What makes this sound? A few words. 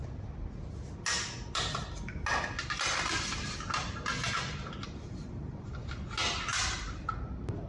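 metal hardware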